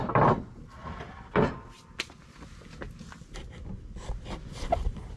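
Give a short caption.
Handling clatter at a charcoal kettle grill.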